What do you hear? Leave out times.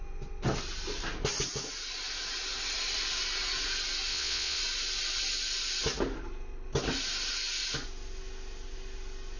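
Passenger railcar's vacuum toilet running a flush cycle: a short hiss.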